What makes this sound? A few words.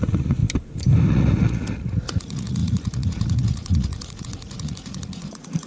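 fishing reel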